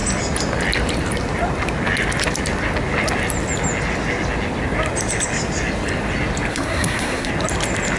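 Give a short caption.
Mallard ducks quacking now and then over many small water splashes and drips as the birds feed at the surface, with a steady low background rumble.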